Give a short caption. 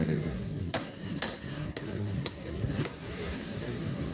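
Several sport motorcycle engines revving up and down over one another, with repeated sharp bangs at irregular intervals.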